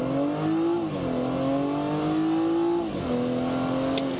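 2016 BMW 340i xDrive's 3.0-litre turbocharged inline-six accelerating at full throttle, heard from inside the cabin. The engine note rises steadily and drops sharply at two upshifts, about a second in and just past three seconds, then climbs again after each.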